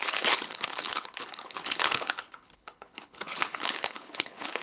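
Plastic snack bag being pulled open at its sealed top and crinkled, a dense crackling with a short lull past the middle before more crinkling.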